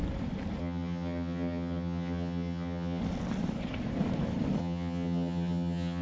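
Large coach bus engine idling close by: a steady low rumble, with wind buffeting the microphone.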